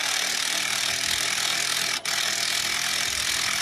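Impact driver running continuously, turning the OSPREY PowerJack to pull on an earth anchor in a pull-out load test. The run breaks for an instant about halfway, then carries on.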